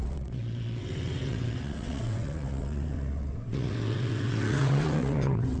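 Toyota Land Cruiser Troop Carrier driving through soft beach sand, its engine revving hard under load with a hiss of tyres and sand; the engine note rises and falls about four seconds in.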